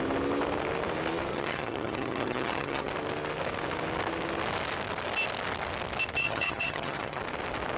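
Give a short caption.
KTM RC 200's single-cylinder four-stroke engine accelerating hard through the gears, its pitch rising and dropping back at each upshift.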